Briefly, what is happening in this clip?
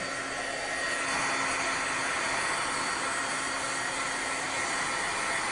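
Craft heat tool blowing steadily, drying wet alcohol ink on paper panels.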